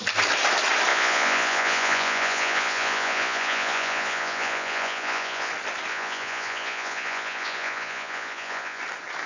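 A large audience applauding, breaking out suddenly at the start and slowly easing off.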